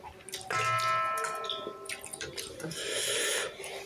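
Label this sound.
metal plate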